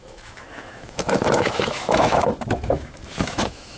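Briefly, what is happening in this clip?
Paper quilt patterns and plastic packaging being handled and laid down on a cutting mat.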